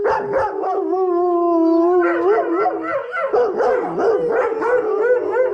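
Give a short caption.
Several dogs howling together.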